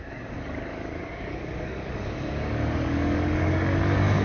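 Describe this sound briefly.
Motorcycle engine, heard from the rider's seat.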